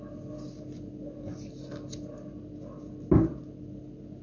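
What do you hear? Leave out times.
Tarot cards being handled after a shuffle: soft rustles and light clicks over a steady low hum.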